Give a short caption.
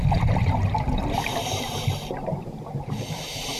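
Scuba diver's regulator breathing underwater.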